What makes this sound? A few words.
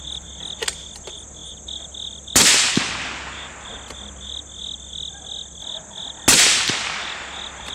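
rifle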